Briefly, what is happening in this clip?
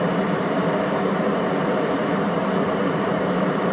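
Russell Hobbs 26080 glass electric kettle heating a full 1.7 litres of water toward the boil: a loud, steady rushing hiss.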